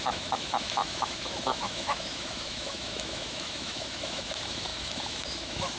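An animal's short calls, about seven in quick succession, followed later by a few scattered fainter calls and clicks.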